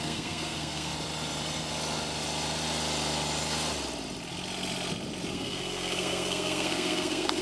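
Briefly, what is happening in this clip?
John Deere 2653A trim mower's Yanmar diesel engine running steadily under the moving mower.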